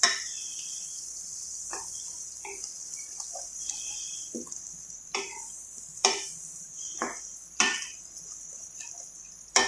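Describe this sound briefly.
Masala paste sizzling in oil in a metal kadai while a wooden spatula stirs and scrapes it, with a steady high sizzle and about six sharp knocks of the spatula against the pan.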